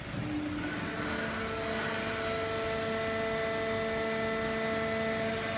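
Fully automatic hydraulic horizontal baler running: a steady machine noise, with a hum of several steady whining tones that sets in and grows louder about a second in.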